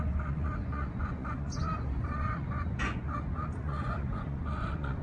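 Chickens clucking in a quick, fairly even series, about four clucks a second, over a low rumble of street noise. A sharp click comes about two and a half seconds in.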